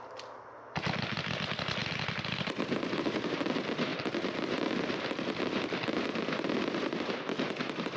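An 81-shot fireworks cake firing. About half a second in, a dense, rapid stream of shots and crackle begins, and it grows heavier a couple of seconds later.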